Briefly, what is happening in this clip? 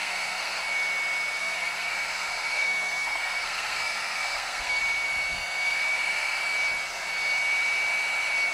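Electric hot-air blower running steadily, a rush of air with a constant high whine, heating heat shrink tubing to shrink it onto a handle. The level swells and dips a little as the nozzle is moved about.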